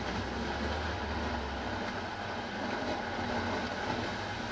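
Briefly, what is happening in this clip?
Road vehicle noise, a rumble of tyres and engine on the road.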